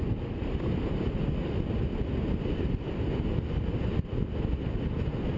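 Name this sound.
wind noise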